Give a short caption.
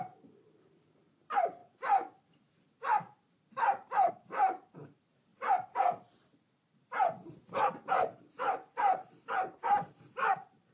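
Dog barking over and over at a young buzzard, in quick runs of two to four sharp barks with short pauses between.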